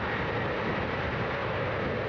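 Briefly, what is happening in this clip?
Jet airliner engine noise. First comes a steady rush from a United Boeing 787 arriving.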